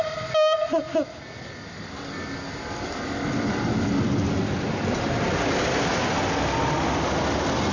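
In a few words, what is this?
train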